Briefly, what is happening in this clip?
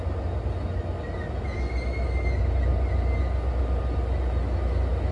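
NJ Transit diesel locomotives idling at a platform with a steady low hum.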